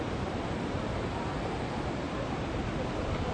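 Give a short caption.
Waterfall: a loud, steady rush of falling water that holds even throughout, with no breaks.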